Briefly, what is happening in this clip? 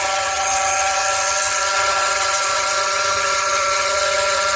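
Electric power saw cutting a wooden board for a chair seat: a steady motor whine over a bright hiss.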